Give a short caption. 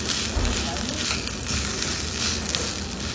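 Fried rice with salmon roe and kimchi sizzling in a piping-hot earthen pot, with a metal spoon stirring and scraping through it. The steady sizzle comes from the pot still being hot enough to keep frying the rice.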